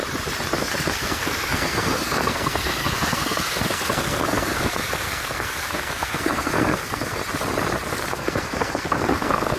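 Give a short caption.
Car driving on a wet road, heard from inside the cabin: steady road and engine noise that dips slightly a couple of times.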